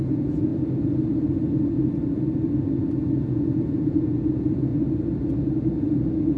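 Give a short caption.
Steady cabin rumble inside a Boeing 757-200 in flight: engine and airflow noise heard through the fuselage, with a faint steady whine above the rumble.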